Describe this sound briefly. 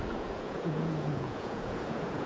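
Ocean surf washing among jetty boulders, with wind buffeting the microphone. A faint low hum comes and goes a few times.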